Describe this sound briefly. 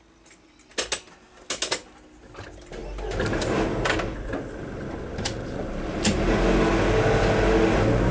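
Heard from inside a car.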